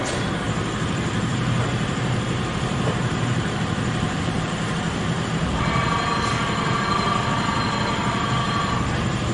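Steady hum and rumble of running shop machinery, with a faint high whine from about six to nine seconds in.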